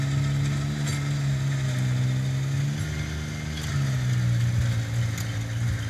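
Kubota BX subcompact tractor's three-cylinder diesel engine running steadily under load as it drives a rear rotary tiller through soil. The engine note drops slightly about three and a half seconds in, as the engine pulls down under the load.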